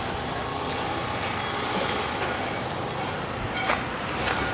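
Steady rush of road traffic on a roadside highway, with two short crunches of footsteps on gravel near the end.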